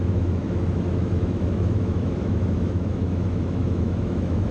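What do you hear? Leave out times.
Cockpit noise of a Grumman AA-5A Cheetah light aircraft in cruise: its four-cylinder Lycoming O-320 piston engine and propeller droning steadily, with a strong low hum.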